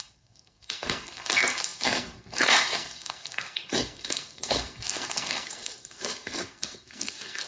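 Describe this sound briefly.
Thick glossy clay slime being squeezed, stretched and folded by hand: irregular sticky clicking and crackling, broken by three short pauses.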